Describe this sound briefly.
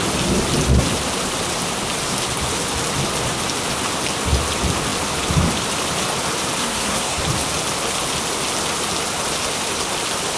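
Thunderstorm.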